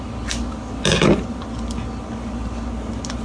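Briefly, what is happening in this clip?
Metal scissors and a small plastic object handled on a countertop: a few sharp clacks and knocks.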